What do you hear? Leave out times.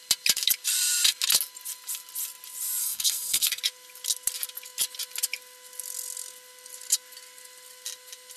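Small metal clicks, taps and scrapes of screws, nuts and a spanner being handled on an aluminium amplifier chassis while parts are fastened in.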